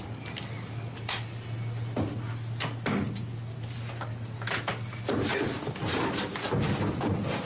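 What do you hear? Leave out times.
Sharp knocks and clatters of a tool working and objects being handled in a straw-strewn stall, over a low steady hum.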